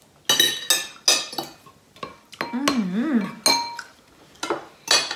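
Metal forks and spoons clinking and scraping on plates and a rice bowl as food is served, a series of sharp clinks that ring briefly.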